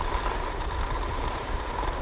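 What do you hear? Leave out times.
Wind rushing over the camera's microphone with the steady scrape of skis gliding over groomed snow on a downhill run, a heavy low rumble underneath.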